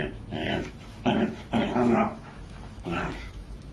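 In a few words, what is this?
dog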